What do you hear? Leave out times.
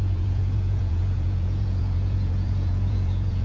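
Narrowboat's diesel engine running steadily at low speed, a deep even drone.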